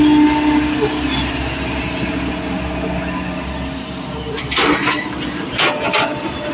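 Kobelco 140 hydraulic excavator running steadily while it digs sand, a continuous low machine hum with a steady tone that stands out for about a second near the start. Four sharp knocks come in the last three seconds.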